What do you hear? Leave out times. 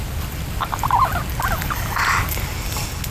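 Small handling noises: light scratchy rustles and a few sharp ticks as a plastic bag and a small bowl are handled.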